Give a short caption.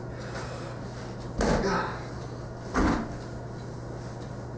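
Knocks and thuds on a wooden parquet floor from a box duct-taped to a foot being set down as its wearer hops and steps about.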